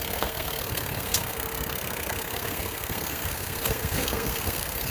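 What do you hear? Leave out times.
Steady low mechanical hum with one thin tone held throughout, typical of an engine or motor running.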